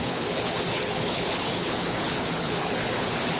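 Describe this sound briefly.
Steady rush of wind and sea water around a moving boat.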